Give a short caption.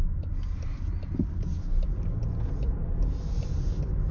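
Cabin sound of a 2024 Range Rover Evoque with its 2.0-litre four-cylinder petrol engine under way: a steady low engine and road rumble.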